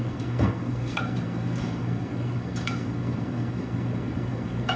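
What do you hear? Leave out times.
Scattered clinks and clatters of china plates, a metal sauté pan and tongs being handled during plating.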